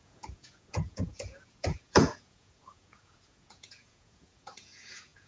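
Scattered small clicks from a laptop keyboard and a computer mouse, about a dozen in all. The loudest comes a little over one and a half seconds in, and the rest is near silence.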